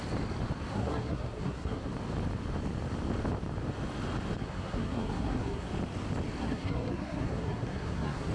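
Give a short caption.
Wind buffeting the microphone of a moving motorcycle, a steady low rumble of wind and road noise.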